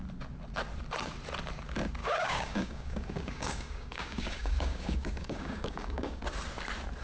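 A tan webbing trouser belt being unbuckled and pulled out through its belt loops, with a rasping swish a little over one and a half seconds in, then handled and laid across a leg: a string of small clicks, scuffs and fabric rustles.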